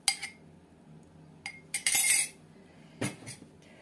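Kitchenware being handled on a counter: a few sharp clinks of glass and cutlery, with a short louder clatter about two seconds in.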